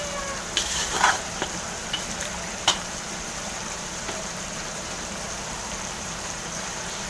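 Pork picadillo simmering in its sauce in a wide pan: a faint, steady bubbling sizzle, with a few soft clicks in the first three seconds.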